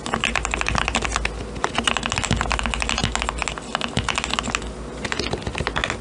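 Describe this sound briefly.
Fast typing on a mechanical keyboard, with rapid clattering keystrokes.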